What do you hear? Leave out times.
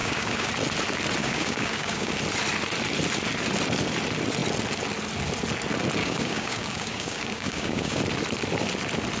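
Tyres rolling and crackling over a loose gravel dirt track, with wind rushing over the microphone. A few sharp knocks from bumps break the steady noise.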